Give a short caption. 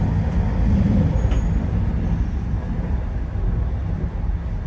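Loco-hauled passenger coach running at speed, heard from inside: a steady rumble of wheels on rails.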